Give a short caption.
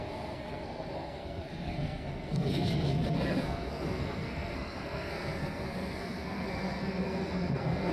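A train running through the station.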